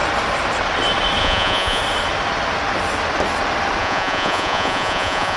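Steady background hiss with no distinct events, and a faint high tone for about a second near the start.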